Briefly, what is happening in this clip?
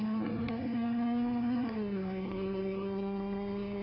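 Rally car engine revving hard as it pulls away. Its pitch rises.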